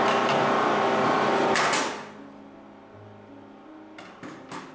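Air compressor running with a steady hum, broken by a few sharp clacks. It cuts off about two seconds in. After that there are only a few light knocks as the nailer is set down.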